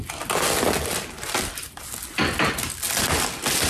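Clear plastic packaging crinkling and rustling in irregular bursts as it is handled.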